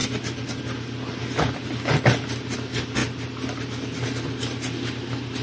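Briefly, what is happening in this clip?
A steady low electrical hum in the room, with intermittent soft scratchy strokes and light knocks of a stiff flat brush being scrubbed dry over a sculpted rock base.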